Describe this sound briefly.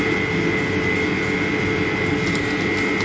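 A steady machine hum with a constant high whine above it, unchanging throughout.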